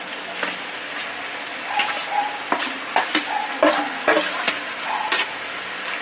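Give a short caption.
Chopped onions and green chillies frying in hot oil in a kadai, sizzling, while a metal spatula scrapes and clicks against the pan.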